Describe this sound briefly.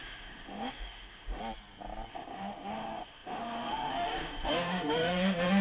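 Motocross bike engine heard from on board, revving up and falling back again and again as the rider accelerates, shifts and slows around a dirt track. Rushing hiss comes and goes between the revs.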